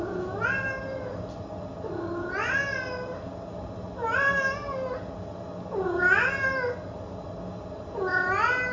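A cat meowing five times, about two seconds apart, each meow rising and then falling in pitch.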